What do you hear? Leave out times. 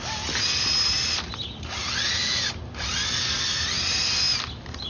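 Power drill spinning a scrub brush against a motorcycle's soaped bodywork, run in about nine short bursts.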